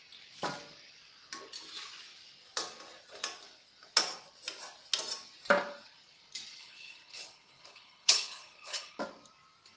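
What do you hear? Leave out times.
Irregular sharp clicks and taps of a steel slotted spoon and crisp fried namak pare knocking on a steel plate lined with tissue paper, as the fried sticks are tipped out and spread to drain.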